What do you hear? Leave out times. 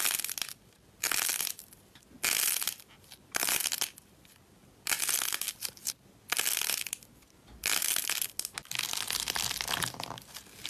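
Hands squeezing and crushing crunchy coated slime balls.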